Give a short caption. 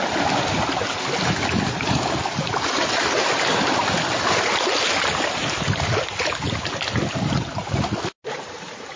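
Wind buffeting the microphone, over small lake waves lapping against shore rocks.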